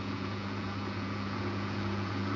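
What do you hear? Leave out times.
Miele W 2597 front-loading washing machine in its intermediate spin on a 75°C cottons wash: the drum spins steadily with a constant motor hum.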